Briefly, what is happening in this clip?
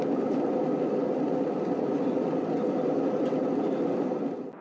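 Steady drone of a jet airliner's cabin in cruise flight: engine and airflow noise heard beside the window over the wing.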